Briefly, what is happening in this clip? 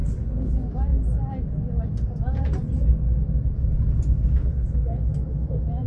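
Airport apron passenger bus driving, heard from inside the cabin: a loud, steady low rumble from the engine and tyres, with small rattles and passengers' indistinct chatter.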